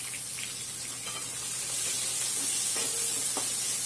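Freshly added sliced onions sizzling steadily in hot oil in a steel kadhai, with a few light scrapes of a steel ladle stirring them.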